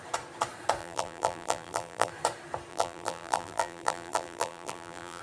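Chef's knife chopping fresh red chillies finely on a plastic cutting board, the blade tapping the board about four times a second. The chopping stops about five seconds in.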